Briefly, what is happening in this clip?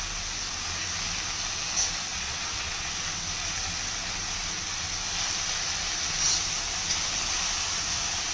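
Steady sizzling of chopped onion and amaranth leaves frying in hot oil in an iron kadai, with a few sharp clicks of the spatula against the pan as the leaves are stirred.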